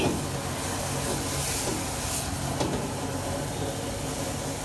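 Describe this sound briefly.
Food sizzling in a hot wok while a metal ladle stirs and scrapes it, with a few sharp clacks of the ladle against the wok and a steady low rumble underneath.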